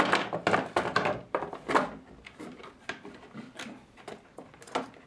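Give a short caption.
Irregular clicks, taps and knocks of hard plastic parts being handled on a wooden workbench while a panel switch is worked out of a plastic controller enclosure.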